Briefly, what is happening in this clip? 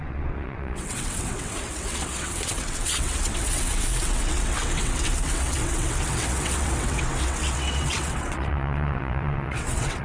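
Water jet from a garden hose spray nozzle hissing and splattering on patio tiles and a dog's paws.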